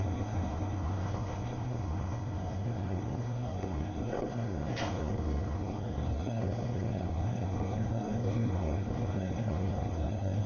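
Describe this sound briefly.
Human-training centrifuge spinning up to idle speed: a steady mechanical hum with several steady tones.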